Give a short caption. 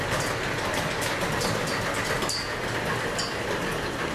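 Chamberlain PD222 1/2-horsepower garage door opener running as it lowers a sectional garage door, with the door rattling and rolling down its tracks and many sharp clicks and pops along the way. The owner puts the popping down to the door needing lubrication and adjustment.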